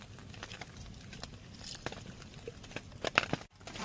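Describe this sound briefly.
A run of irregular light clicks and taps at an uneven pace.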